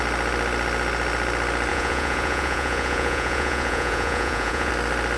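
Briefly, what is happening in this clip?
Cat skid steer's diesel engine starting.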